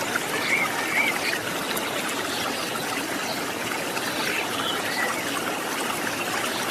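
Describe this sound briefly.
A shallow rocky river flowing steadily over stones, a constant trickling and running of water. A few short high notes stand out now and then.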